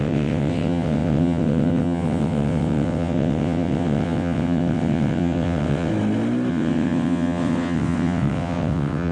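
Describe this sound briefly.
ATV and side-by-side engines running through a mud bog.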